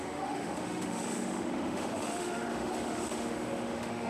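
Cabin sound of a TTC CLRV streetcar under way, a steady low hum from the moving car, with passengers' voices talking in the background.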